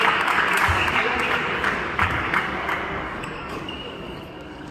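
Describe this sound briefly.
Badminton rally on an indoor court: sharp racket strikes on the shuttlecock and feet thudding on the court mat.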